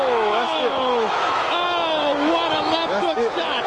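Raised, excited voices shouting over one another, their pitch high and sliding up and down, as a boxer goes down from a knockout punch.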